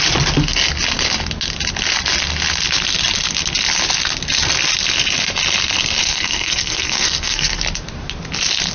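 Clear plastic packaging crinkling and rustling in irregular bursts as it is handled, easing off near the end.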